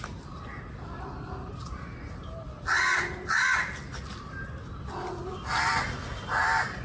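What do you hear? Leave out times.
A crow cawing: about eight short, harsh caws, several in pairs.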